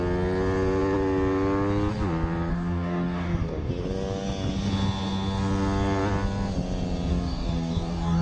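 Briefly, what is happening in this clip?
Single-cylinder engine of a Zongshen-powered 160 cc pit bike at full race throttle, its pitch climbing through each gear and dropping back at every upshift or lift for a corner.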